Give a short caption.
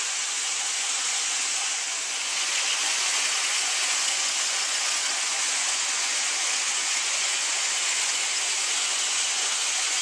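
Sixteen battery-powered Thomas TrackMaster toy trains running at once on plastic track, their small motors and wheels blending into a steady, dense whirr.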